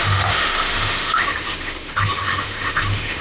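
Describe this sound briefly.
Fenugreek leaves frying in hot oil.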